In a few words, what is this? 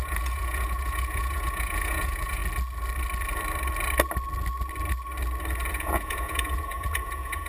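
wind noise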